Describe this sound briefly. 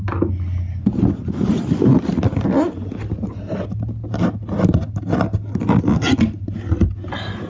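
A cardboard box being pried open by hand: the flaps rubbing and scraping against each other, with irregular knocks and paper rustling.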